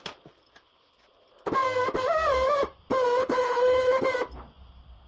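Small air-powered grinder whining with a hiss of exhaust air, run in two bursts of about a second each, its pitch sagging and wavering as it cuts into honeycomb grille mesh. A single click comes before the first burst.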